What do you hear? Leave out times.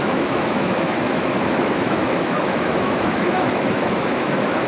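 Steady rush of water from a FlowRider surf simulator: a pumped sheet of water pouring up the padded slope and churning into white water.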